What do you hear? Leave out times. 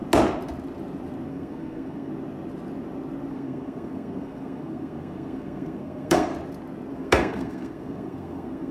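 Four blows of a copper-weighted rawhide mallet on a red-hot twisted square steel bar lying on a wooden stump.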